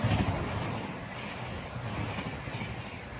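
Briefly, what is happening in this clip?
Express train passing at speed.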